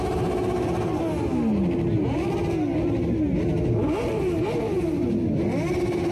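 Motorcycle engines revving, their pitch repeatedly dropping and climbing again, with more than one engine overlapping. The sound cuts out for an instant near the start.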